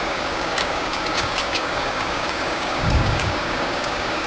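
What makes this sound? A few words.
computer mouse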